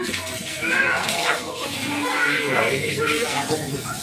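Water splashing and running, with people talking over it.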